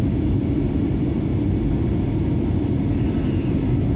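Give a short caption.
Steady low rumble of an airliner's engines and airflow heard inside the passenger cabin, even throughout with no sudden changes.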